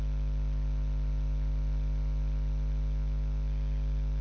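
Steady low electrical hum with a buzz of higher overtones, unchanging in pitch and level.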